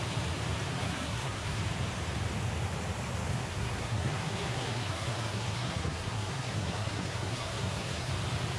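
Small woodland waterfall cascading over rocks into a creek pool, the water rushing steadily.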